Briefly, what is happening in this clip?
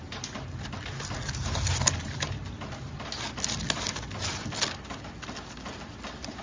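Irregular rustling and small clicks of a cat pawing at fried food in a paper fast-food cup, over a low hum.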